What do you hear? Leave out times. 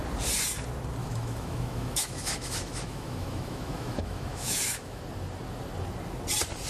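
Basalt sand being scooped from a bin and poured into a plastic bucket: short gritty scrapes and hissing pours, about five in all, over a steady low rumble.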